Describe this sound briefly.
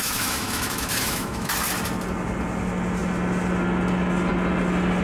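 Dramatic TV soundtrack audio: a few noisy hits and sharp knocks.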